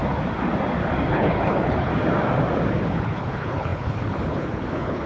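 Jet airliner climbing away after takeoff: steady, broad jet engine noise with no clear tone, fading slightly near the end.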